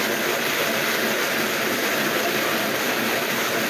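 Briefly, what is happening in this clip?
Wooden-slat dog treadmill (slat mill) running under a running dog: a steady, unbroken rolling rattle of the slats over the rollers.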